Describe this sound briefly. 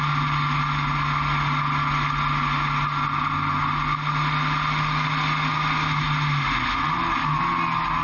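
Entropy sports racer's engine on track, heard onboard over constant wind and road noise. It holds a steady note at speed.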